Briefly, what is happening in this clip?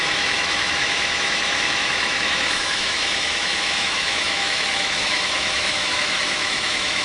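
Vertical band saw running and ripping lengthwise through a hard small-leaf acacia beam: a steady machine whine with a high ringing tone over the hiss of the cut.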